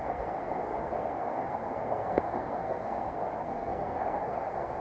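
Steady rush of river water pouring over a small stone weir, with a single brief click about halfway through.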